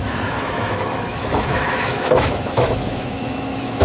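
Lockheed F-104S main landing gear extending under hydraulic power: a steady hiss with a faint high whine, and short knocks of the gear mechanism about two, three and four seconds in. The gear moves in jerks because the ground hydraulic mule supplies less flow at 3000 PSI than the aircraft's own system.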